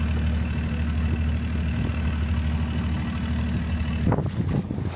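A small boat's engine running at a steady low idle. About four seconds in, wind starts gusting on the microphone.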